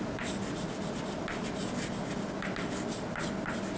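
Chalk writing on a chalkboard: light scratching with a few short, sharp taps as the chalk strikes the board at the start of strokes.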